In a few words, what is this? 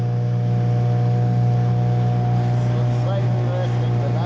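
outboard motor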